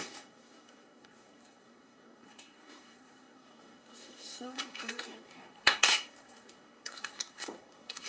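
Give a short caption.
China saucer clinking and knocking on a wooden table as a cat licks it and nudges it about, in scattered clicks.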